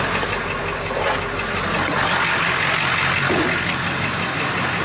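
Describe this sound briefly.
Tow truck's engine idling with a steady low drone, with a few short clicks and knocks over it.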